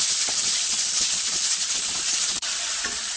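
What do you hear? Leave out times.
Oil sizzling in a nonstick wok as scallion pieces are stir-fried with wooden chopsticks.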